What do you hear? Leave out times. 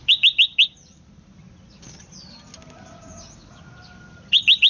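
Female red-whiskered bulbul giving sharp, chattering 'jiak' calls.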